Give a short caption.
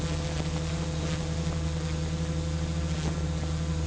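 XAircraft 650 Pro multirotor's electric motors and propellers, heard from its own on-board camera while it hovers: a loud, steady hum with a strong low tone that hardly changes in pitch.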